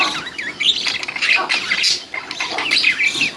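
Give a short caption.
Budgerigars chattering and warbling without pause, full of quick sharp chirps and squawks.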